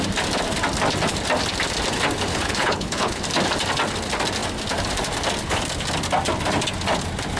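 Hailstones hitting a vehicle's clear Lexan roof panel, heard from inside the cabin: a dense, unbroken clatter of sharp taps.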